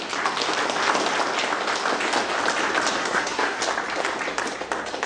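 Crowd applauding: many hands clapping together, starting at once and dying away near the end.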